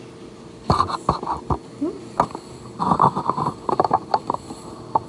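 Small clicks and taps of handling at a plastic egg candler as an egg sits in its lit cup, in irregular clusters with one sharp click about two and a half seconds in, over a faint steady hum.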